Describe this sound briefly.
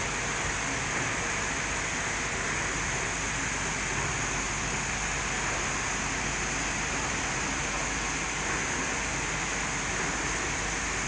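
Rice blending machine running: an even, unbroken mechanical hum and hiss that holds steady throughout.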